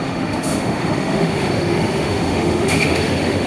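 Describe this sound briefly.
Twin ALCO WDG3A diesel locomotives, each with a 16-cylinder ALCO 251 engine, approaching and passing close by at the head of a freight train. The rumble grows steadily louder, with a few sharp clicks from the wheels over the rail joints.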